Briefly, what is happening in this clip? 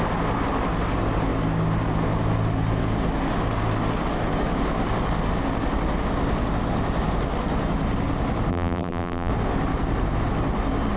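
Agusta-Bell AB 212 helicopter running loud and steady nearby, a low steady hum under a wide rushing noise from its two-blade main rotor and twin turboshaft engines.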